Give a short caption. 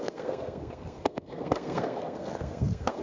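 Firecrackers bursting on the ground in rapid succession: a dense, continuous crackle of sharp bangs with no real pause.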